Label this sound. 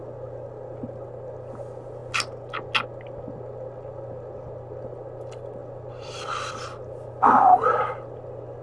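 human vocal sound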